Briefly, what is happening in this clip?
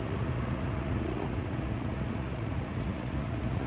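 Road traffic at a standstill: motorcycle, car and bus engines idling close around, a steady low hum.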